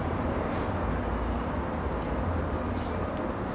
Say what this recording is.
Soundscapes > Urban
Public address system announcing arrival to Periférico Norte train station in Guadalajara, México.
soundscape, train, urban, Guadalajara, Announcement, field-recording